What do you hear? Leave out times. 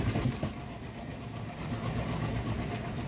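Indian Railways ICF passenger coaches running at speed: a steady rumble of wheels on rail with clickety-clack over the joints.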